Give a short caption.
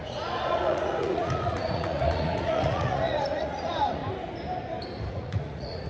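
Basketball bouncing and thudding on a gym's hardwood floor during play, with spectators' voices and shouts throughout, echoing in a large hall.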